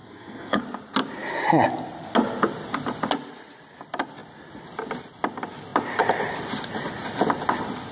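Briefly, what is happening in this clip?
Flat-blade screwdriver turning the screw of a stainless worm-gear hose clamp on a leaf-vacuum hose: irregular clicks and scrapes as the band draws tight.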